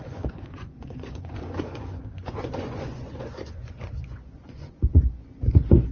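A pair of Nike Air Zoom G.T. Cut 2 sneakers being handled: soft rustling and scuffing of the uppers, soles and laces, then two dull thumps near the end as the shoes are set down on a tabletop, the second the louder.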